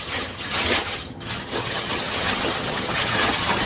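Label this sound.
plastic bag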